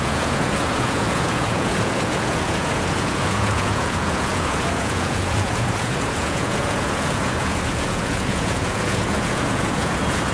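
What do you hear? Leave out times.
Fountain water splashing steadily: a constant rush of falling water with no breaks.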